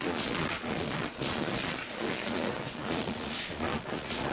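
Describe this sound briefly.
Vinyl seat cover being stretched and rubbed over the seat foam by hand: a run of irregular scuffs and rustles.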